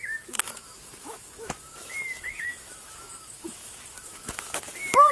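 Birds chirping: short whistled notes, several in a row, coming every second or two. A few sharp clicks, and near the end a person's voice calls out loudly.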